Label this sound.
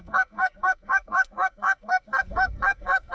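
goose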